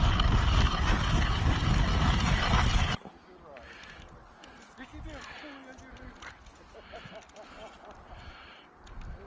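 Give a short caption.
Strong wind buffeting the camera microphone in a snowstorm, a loud, uneven rumble.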